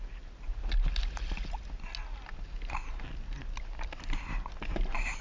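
Irregular knocks, clicks and small splashes from landing a hooked yellowtail alongside a plastic kayak, with the loudest knock about a second in.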